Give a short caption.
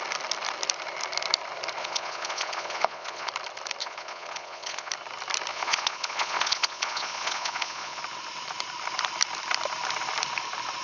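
Heavy rain with a steady hiss and many small ticks of drops.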